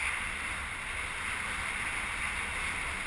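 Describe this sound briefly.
Steady rushing noise of wind buffeting the microphone while on the move, with no distinct events.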